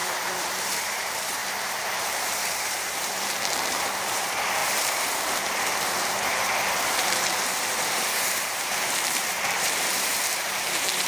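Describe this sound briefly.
Battery-powered string trimmer cutting through tall, wet grass.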